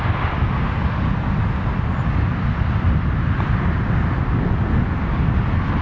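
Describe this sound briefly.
Steam-hauled passenger train rolling away along the track, a steady rumble from the locomotive and carriages, with wind on the microphone.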